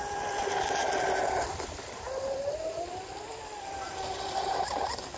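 Pro Boat UL-19 RC hydroplane's HOBBYSTAR 4074 1700KV brushless motor running flat out across the water, a steady whine. The pitch dips about one and a half seconds in, then rises again and holds.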